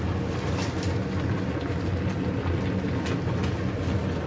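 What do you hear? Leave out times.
Hot pot broth boiling in a large stainless steel pot: a steady bubbling with scattered small pops.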